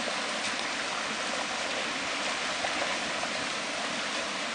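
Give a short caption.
Shallow rocky stream running steadily while a herd of miniature goats wades across it.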